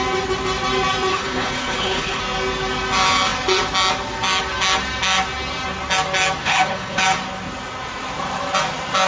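Several lorry air horns sounding together in a held, multi-toned blare, with a run of short repeated toots starting about two and a half seconds in and again near the end, over the low rumble of lorry engines running.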